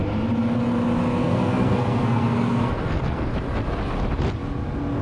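Outboard motor running at speed as a motorboat travels across the water, a steady engine tone. About three seconds in the tone drops away and wind buffeting the microphone takes over.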